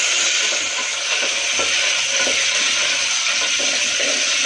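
Onions and green peas sizzling in hot oil in an aluminium pressure cooker as they are stirred with a wooden spoon, with a few light scrapes and taps of the spoon on the pan.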